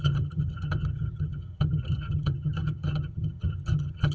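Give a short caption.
Galahs feeding right at the microphone: dense tapping, scraping and crunching of beaks on seed and the feeding ledge, with low bumps and rumble as the birds jostle close.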